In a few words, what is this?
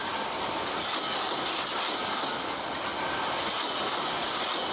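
freight train wagons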